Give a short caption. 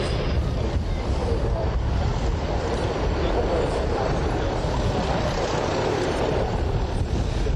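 Fokker VFW-614 jet airliner's two over-wing Rolls-Royce/SNECMA M45H turbofans at takeoff power as it lifts off and climbs away.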